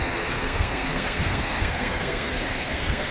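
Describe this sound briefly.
Steady rushing of running water from a mountain spring stream, an even noise with no breaks.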